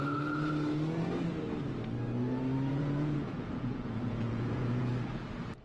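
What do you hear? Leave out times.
Supercharged 1.6-litre four-cylinder engine of a Mini JCW GP (R53) pulling hard, its pitch rising in each gear and stepping down at the shifts.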